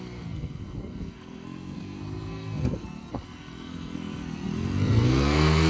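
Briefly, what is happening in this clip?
Small commuter motorcycle engine revving up and down again and again as the rear wheel spins and churns through wet mud.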